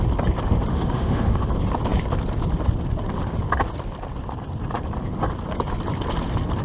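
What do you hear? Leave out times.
Mountain bike descending a dry dirt trail: a steady rumble of tyres rolling over dirt and gravel, with scattered sharp clicks and knocks as the bike rattles over bumps.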